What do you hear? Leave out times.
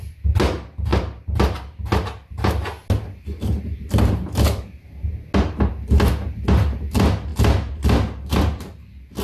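Kitchen knife chopping green onions on a cutting board.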